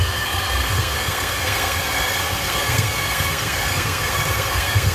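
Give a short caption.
Electric hand mixer running steadily with a high motor whine, its twin beaters whipping cold whipping cream and milk into chantilly in a stainless steel bowl.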